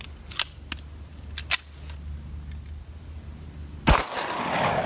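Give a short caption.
A few sharp metallic clicks as the Benelli B76 pistol is loaded.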